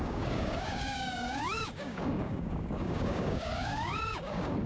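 FPV quadcopter's brushless motors whining, the pitch climbing and falling with throttle punches twice, each rise ending in a sudden drop, over steady wind rush on the onboard GoPro microphone.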